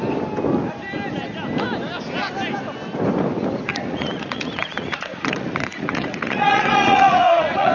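Several players shouting and calling out to one another, with a cluster of sharp clicks in the middle and loud, drawn-out shouts near the end.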